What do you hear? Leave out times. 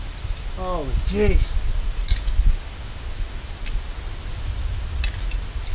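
Handling noise from a handheld camera, with a low rumble on the microphone and scattered light clicks and knocks.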